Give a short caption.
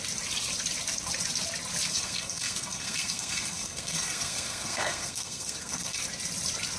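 Kitchen tap running into a sink while potatoes are rinsed and rubbed by hand, with a few light knocks.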